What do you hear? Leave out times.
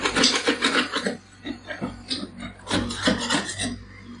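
Metal spatulas chopping and scraping a freezing blueberry ice cream base on the steel plate of a rolled ice cream cold pan. The sound comes in repeated bursts of quick taps and rasping scrapes, with short pauses between them.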